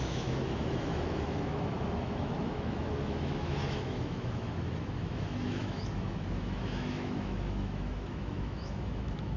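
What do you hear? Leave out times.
Street traffic: motor vehicle engines running and passing, over steady road noise, with engine pitch rising and falling.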